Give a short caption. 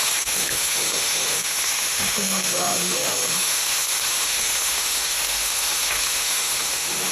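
Raw chicken pieces landing in a hot oiled frying pan with onions and garlic.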